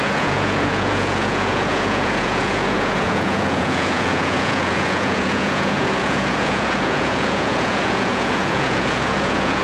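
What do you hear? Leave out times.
Loud, steady industrial noise of a steel melt shop around an electric arc furnace.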